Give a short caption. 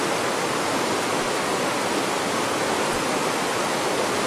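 Rushing river water, loud and steady.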